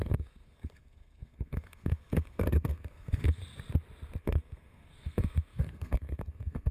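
Skis hissing and scraping through snow on a fast downhill run, with wind buffeting the helmet camera's microphone in irregular loud gusts.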